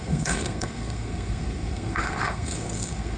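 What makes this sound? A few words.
lipstick case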